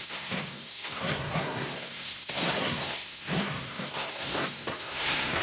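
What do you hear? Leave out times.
Dry mixed grain (barley, oats, wheat and sunflower seeds) being stirred by a gloved hand in a tub: a continuous rustling hiss of shifting kernels with irregular swishes as the hand sweeps through.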